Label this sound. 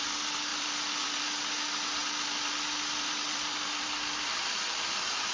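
electric drill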